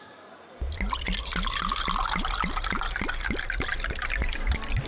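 Water dripping and trickling: faint at first, then from about a second and a half in a quick, steady run of drops.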